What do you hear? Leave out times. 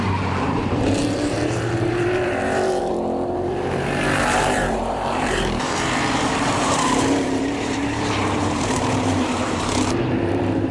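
Pickup-bodied oval race trucks running hard past the trackside, their engines rising and falling in pitch as each pack goes by, several times over.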